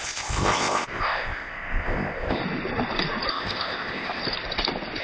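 Wind rushing steadily on the microphone, with light splashing on the water as a soft rubber frog lure is worked across the pond surface.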